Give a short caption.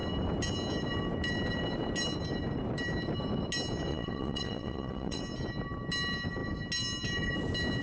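Church bells ringing at close range.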